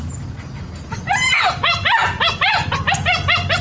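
Puppies yapping to be let out of their pen: a rapid run of about a dozen high-pitched yips starting about a second in, over a steady low hum.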